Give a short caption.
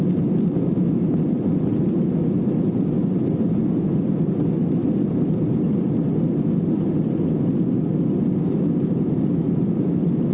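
Airliner jet engines heard from inside the cabin during the takeoff roll.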